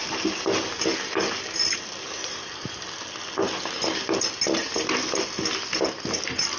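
A wooden spatula stirring thick tomato masala in a pan, knocking and scraping irregularly against the pan, with a quieter spell a couple of seconds in.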